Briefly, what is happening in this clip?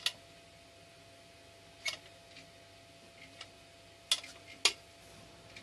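Small plastic spring clamps handled and set in place on a deck: about five sharp clicks and knocks.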